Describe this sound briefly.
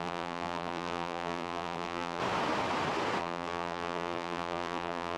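Rocky river rushing over rapids: a steady, even rush of water.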